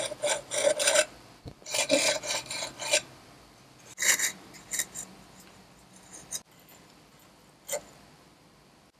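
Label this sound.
soldering iron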